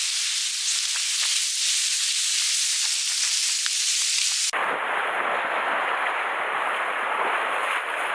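Sea surf washing over the rocks, a steady hiss. About four and a half seconds in, an edit cuts to a fuller, rougher rush of waves and wind.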